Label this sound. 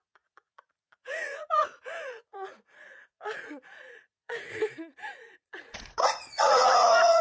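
rubber chicken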